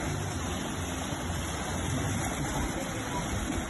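Steady seaside ambience of small waves lapping on a sandy shore, with wind noise on the phone's microphone.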